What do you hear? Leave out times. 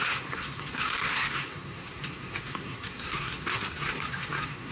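Two Welsh corgis chewing raw cabbage leaves: irregular crisp crunches and bites, with short pauses between.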